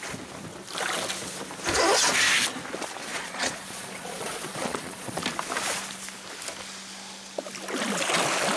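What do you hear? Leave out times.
Sea kayak paddle strokes.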